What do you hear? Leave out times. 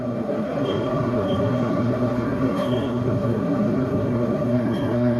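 Haas DS-30Y CNC lathe running with a steady mechanical hum as its tool turret is moved, with a few faint, short high-pitched blips.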